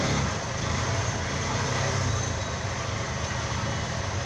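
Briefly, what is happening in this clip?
Steady engine drone heard from inside a CNG auto-rickshaw moving through traffic.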